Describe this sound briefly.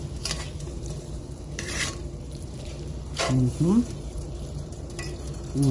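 Metal tongs clicking and scraping against a cast-iron skillet as lo mein noodles with beef and vegetables are tossed, over a light sizzle.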